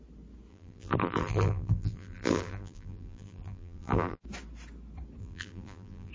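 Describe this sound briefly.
Kitchen handling sounds: a few sharp knocks and clinks of a knife and wooden chopsticks against a glass bowl while strawberries are cut into it.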